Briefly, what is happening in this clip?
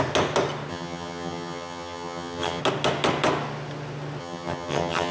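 Small hammer tapping on the rusty steel housing of a blower motor to knock the crimped motor apart.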